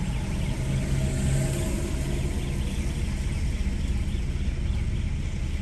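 Steady low rumble of a car driving slowly in traffic on a wet road, with engine and tyre noise, heard from inside the car.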